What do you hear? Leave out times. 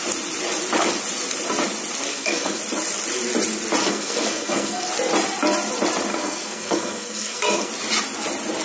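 Sliced onions and spices frying in oil in a kadai with a steady sizzle, while a spatula stirs them with frequent, irregular clicks and scrapes against the pan.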